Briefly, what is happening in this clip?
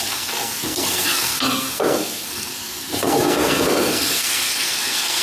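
Onions, green chillies and whole spices sizzling in oil in a stainless-steel pot, stirred with a wooden spoon that scrapes and knocks against the pot.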